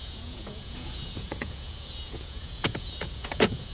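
Insects calling steadily in the background, with a few light clicks and knocks about three seconds in as a hooked cord and fishing gear are handled on a jon boat's deck.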